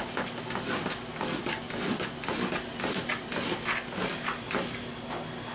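Oil pastel scratching over a painting's surface in short, quick strokes, a few each second, to build up texture.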